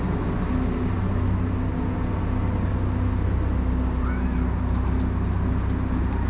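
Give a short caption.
City street traffic on rain-wet roads: cars passing with tyre hiss and engine hum.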